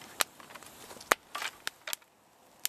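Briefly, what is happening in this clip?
Wood fire of kindling and small dry sticks crackling.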